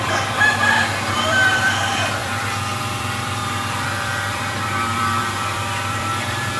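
A few faint, short bird calls in the first two seconds or so, over a steady low hum.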